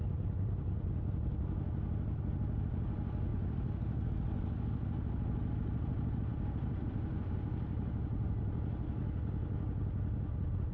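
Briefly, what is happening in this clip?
Harley-Davidson Fat Boy's V-twin engine running steadily at a slow roll, a low rumble that holds even throughout.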